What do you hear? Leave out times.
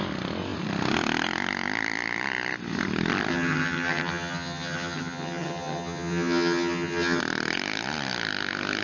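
Motocross dirt bike engines at racing speed, their pitch rising and falling over and over as the riders accelerate, shift and ease off.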